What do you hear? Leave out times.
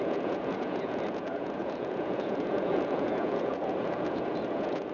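Steady road noise inside a car cruising on a freeway: tyre and engine noise heard through the cabin.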